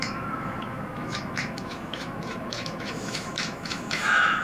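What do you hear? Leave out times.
Small plastic parts of a helmet-strap phone mount being handled and fitted together: faint scattered clicks and ticks.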